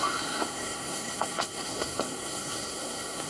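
A steady outdoor hiss with a short cluster of sharp clicks or snaps about one and a half seconds in, one of them much louder than the rest.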